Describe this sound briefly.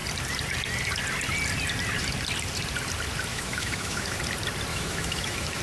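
A small woodland brook trickling and babbling over rocks.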